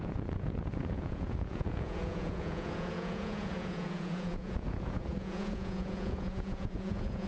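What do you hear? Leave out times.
DJI quadcopter's propellers and motors buzzing, heard from the camera on board, mixed with heavy wind rushing over the microphone.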